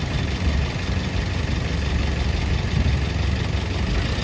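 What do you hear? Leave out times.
Truck's diesel engine idling close by, a loud steady low hum.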